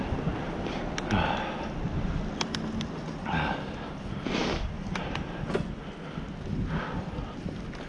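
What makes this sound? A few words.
wind noise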